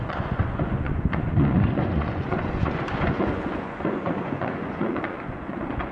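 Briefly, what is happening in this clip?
Heavy, sustained gunfire.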